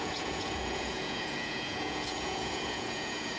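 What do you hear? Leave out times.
Large metal lathe turning a big cylinder sleeve: a steady mechanical whine made of several held tones.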